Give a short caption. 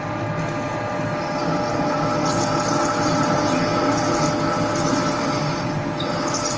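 Ward 3A capstan lathe running with a steady whine while its turret-held twist drill cuts into a bush under a stream of cutting coolant.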